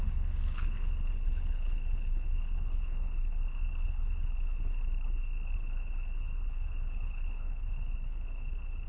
Rheinufer, Köln, Deutschland - Italian tree crickets, ship drone
Weinhähnchen (Italian tree cricket, Oecanthus pellucens) near river Rhein, Köln, very deep drone of a ship passing by
(Sony PCM D50)
Nordrhein-Westfalen, Deutschland, 31 July, 23:15